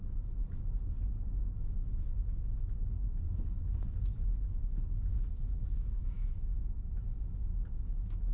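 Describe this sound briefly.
Car driving, heard from inside the cabin: a steady low rumble of engine and tyre noise on the road.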